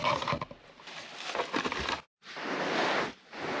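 A tin of tuna being opened: a run of sharp clicks and cracks in the first two seconds, then, after an abrupt break, about a second of steady hiss.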